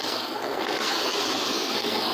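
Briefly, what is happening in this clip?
Small motorcycle running at low speed along a rough street, with a few short knocks from the bike going over bumps.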